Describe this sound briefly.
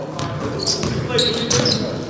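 A basketball being dribbled, bouncing repeatedly on a gym court during live play, with voices and reverberation from a large hall.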